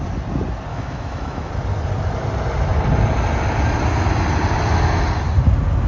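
Heavy cargo truck driving close past, its engine and tyre noise swelling over a few seconds and falling away about five and a half seconds in, over a low rumble of wind on the microphone.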